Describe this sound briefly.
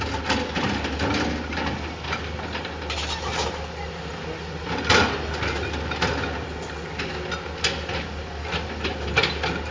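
Tracked excavator's diesel engine running steadily while the bucket digs and scrapes the soil slope, with scattered knocks and clanks from the bucket and arm.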